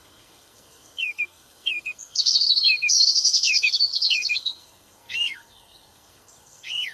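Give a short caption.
Songbirds singing: a string of high, varied phrases of chirps and trills with short pauses between them, some of them quick runs of repeated notes.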